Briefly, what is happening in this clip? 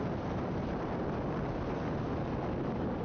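Strong wind buffeting the microphone.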